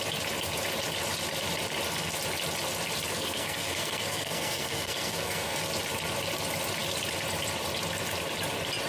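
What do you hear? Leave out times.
Noodles sizzling in a frying pan while being stirred, a steady hiss throughout.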